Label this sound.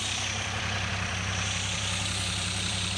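forklift engine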